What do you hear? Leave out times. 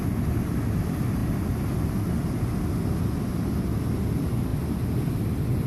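Cheakamus River waterfall: a large volume of water pouring over the falls and churning through the rocky channel below, a loud, steady, deep rush with no let-up.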